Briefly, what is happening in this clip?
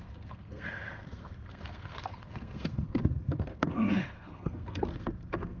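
Knocks, clicks and water sounds on an Old Town Sportsman 106 PDL pedal kayak while a hooked bass is played and reeled in.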